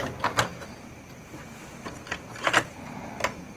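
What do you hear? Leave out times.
Scattered clicks and light knocks of hands handling wire connectors and cables inside an opened amplifier chassis.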